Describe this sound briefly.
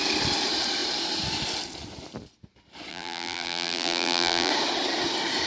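Himoto Bowie 1:10 electric RC monster truck's motor and gears whining, rising and falling in pitch as it accelerates and drifts, with its tyres scrabbling over loose gravel.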